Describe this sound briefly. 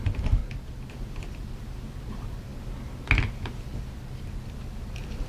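Small, faint plastic clicks and taps as hands pose a plastic action figure and fit its parts.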